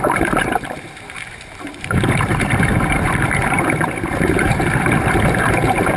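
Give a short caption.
Underwater noise heard through a diving camera's housing: a scuba diver's exhaled bubbles gurgling in long bursts.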